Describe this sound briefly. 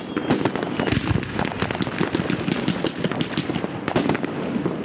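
Large professional fireworks display: aerial shells and effects bursting in a dense, continuous barrage of overlapping bangs, loud throughout.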